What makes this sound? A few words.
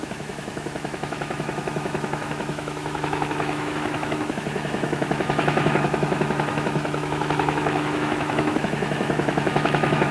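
helicopter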